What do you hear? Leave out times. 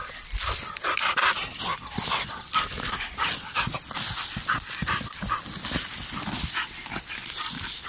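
Two German Pinschers digging into a hole in soil: paws scratching and scraping earth in quick, irregular strokes.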